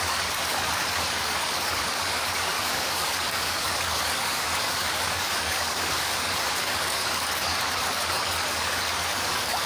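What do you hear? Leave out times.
Shallow creek flowing and rippling over flat rock ledges: a steady, even rush of water.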